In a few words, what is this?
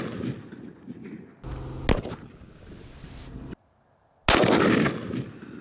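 rifle gunshot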